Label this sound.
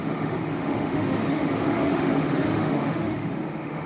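gas torch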